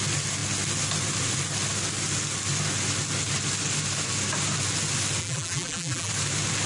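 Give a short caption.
Steady low hum with an even hiss, and faint scraping ticks of a wooden spatula stirring a thick, crumbly kibbeh mixture in a pot.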